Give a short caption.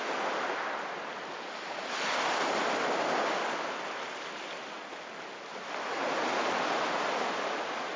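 Small sea waves breaking and washing over a pebble beach.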